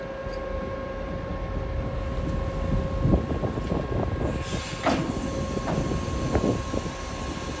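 Ship's engine and deck machinery rumbling low with a steady hum as the ferry comes alongside the pier, with irregular knocks and clanks from about two and a half seconds in, the loudest near the middle.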